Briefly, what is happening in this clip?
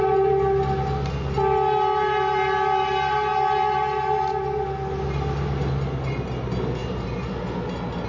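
Diesel freight train's air horn sounding two blasts.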